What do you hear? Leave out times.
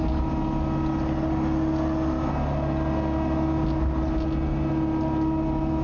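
Hitachi excavator's diesel engine and hydraulics running at steady revs under digging load, heard from inside the cab as a constant drone with a steady whine.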